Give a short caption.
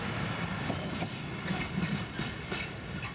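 Freight train wagons rolling past, wheels clattering over rail joints.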